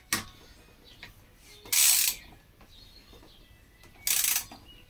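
Ratchet head of a torque wrench clicking in two short rasping bursts about two seconds apart, with a couple of sharp clicks at the start, as the cylinder head bolts of a V-twin engine are tightened down to torque in sequence.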